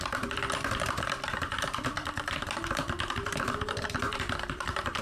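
Fast, continuous typing on an M80 Purry Cat mechanical keyboard with Kailh KH Red switches and round retro-style keycaps: a rapid, steady patter of keystrokes with a muffled, not clicky sound.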